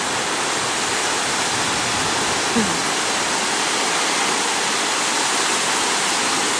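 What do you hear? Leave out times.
Steady rush of surf breaking on a sandy beach.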